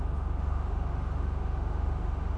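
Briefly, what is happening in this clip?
Steady low rumble with a faint steady hum above it, unchanging throughout, with no distinct events.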